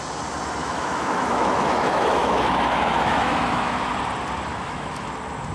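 A car driving past on the street, its noise rising to a peak about two and a half seconds in, then fading as it moves off.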